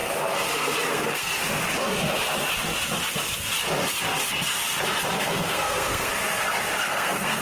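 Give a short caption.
High-pressure washer lance jetting water onto a truck's tyre, wheel rim and wheel arch: a continuous loud hiss of spray.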